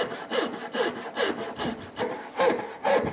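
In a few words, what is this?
hand saw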